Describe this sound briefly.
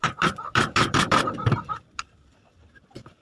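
Claw hammer driving small nails into a plywood shelf: several bursts of quick, light taps, with pauses between the bursts.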